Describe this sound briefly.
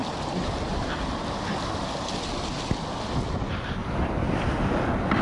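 Whitewater rapids rushing around a kayak, with wind on the microphone.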